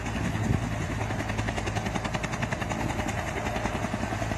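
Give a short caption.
AH-1S Cobra attack helicopter running on the ground, its turboshaft engine whining under the rapid, even beat of the two-blade main rotor.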